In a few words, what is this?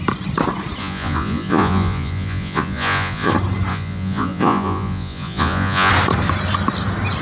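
tennis ball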